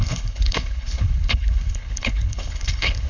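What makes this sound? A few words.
chopping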